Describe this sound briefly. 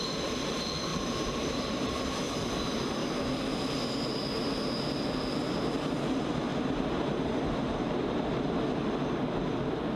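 Hamburg S-Bahn BR 472/473 electric multiple unit running through the station, a steady rumble of wheels on rails with thin, steady high-pitched squealing tones above it.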